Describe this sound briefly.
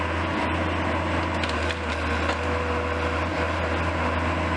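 Timberjack 1070 harvester at work: the diesel engine runs steadily under load, with a faint whine that comes and goes. Over it, wood cracks and splinters as the harvester head handles the stems, with an occasional sharp knock.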